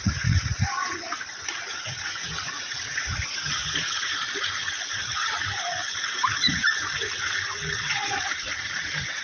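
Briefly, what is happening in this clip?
Steady rush of moving, splashing water in a swimming pool.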